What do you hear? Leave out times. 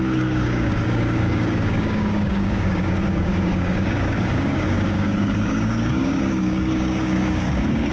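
Supercar engine running loud and continuous, its pitch holding steady, stepping down a few times and rising briefly in short rev blips several times.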